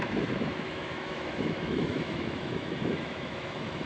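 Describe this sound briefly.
Kubota DC70 rice combine harvester's diesel engine and machinery running steadily as it travels on its tracks over rice stubble.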